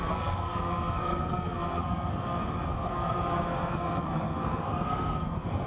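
DJI Phantom quadcopter's four electric motors and propellers whining steadily, heard from the camera mounted on the drone itself, with a low rushing noise underneath. The pitch wavers slightly as the drone manoeuvres.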